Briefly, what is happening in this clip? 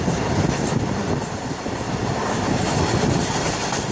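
Passenger train running at speed, heard from an open coach window: a loud, steady rumble of the wheels on the rails.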